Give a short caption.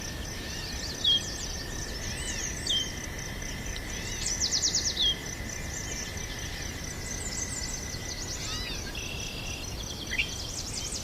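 Woodland ambience: small birds chirping and trilling at intervals over a steady high insect-like buzz.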